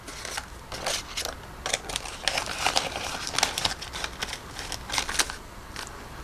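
Paper bills and budget-binder envelopes being handled: irregular crinkling and rustling, with scattered light clicks.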